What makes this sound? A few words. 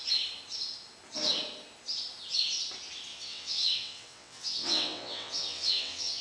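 bird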